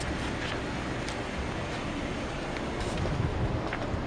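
Steady background noise with wind rumbling on the camera microphone, and a few faint clicks scattered through it.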